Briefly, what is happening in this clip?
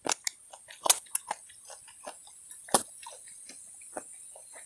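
Close-up eating of corn on the cob: scattered soft crunches and clicks as kernels are picked off the cob and chewed, with a faint steady high hiss behind.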